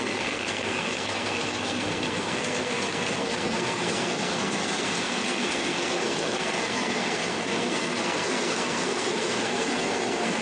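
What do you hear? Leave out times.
Vintage OO gauge model train running on the track: a steady rattling run of wheels over the rails and the locomotive's motor.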